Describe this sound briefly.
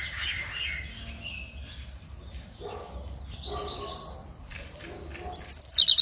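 A small songbird held in a man's fist, singing: scattered soft chirps.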